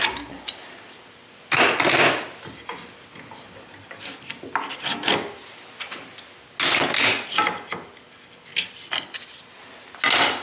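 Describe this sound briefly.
Small wooden pieces and tools being handled on a workbench: a string of short scraping and rubbing noises, three of them louder than the rest.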